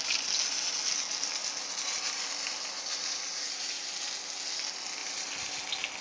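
Hot oil sizzling and crackling in a frying pan where flour-coated squirrel pieces are being pan-fried: a steady hiss with scattered pops, growing a little fainter near the end.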